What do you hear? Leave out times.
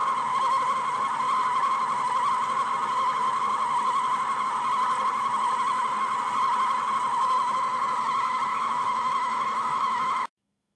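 Large centre lathe taking a heavy cut in metal with a bar-mounted cutting tool: a loud, steady squeal of the tool in the cut over the machine's running.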